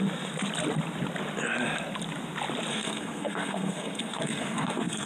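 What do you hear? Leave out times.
Double-bladed kayak paddle strokes.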